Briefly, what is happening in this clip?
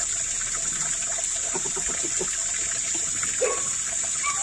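Farmyard ambience.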